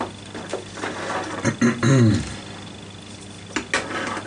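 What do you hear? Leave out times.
Handling noises on a wooden workbench.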